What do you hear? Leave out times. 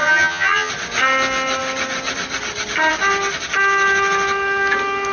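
A Prismacolor colored pencil scratching and rubbing on drawing paper.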